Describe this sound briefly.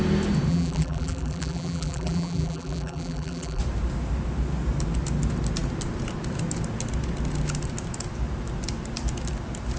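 Computer keyboard being typed on: irregular runs of quick key clicks.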